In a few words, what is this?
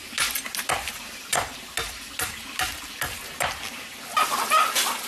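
machete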